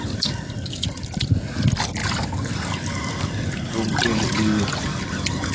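Sea water lapping and trickling against a small boat's hull, with a few sharp clicks, the loudest about half a second in.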